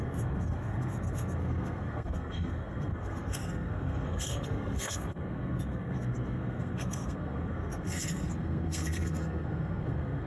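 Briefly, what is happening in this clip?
Aerosol spray-paint can hissing in many short bursts as it is sprayed onto a wall, over a steady low background rumble.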